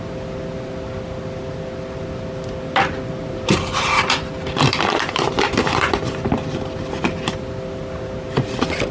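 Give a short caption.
Hands handling the unboxed parts, a USB cable and a paper instruction leaflet.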